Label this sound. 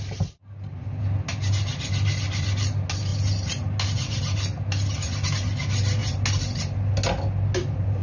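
running water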